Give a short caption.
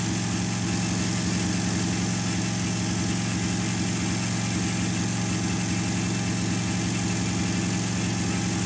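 Fuel-injected 320 cubic inch Buick straight-eight engine of a land speed lakester running at a steady idle.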